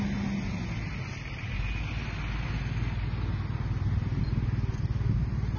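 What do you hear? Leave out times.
Road traffic: a motor vehicle running on the road.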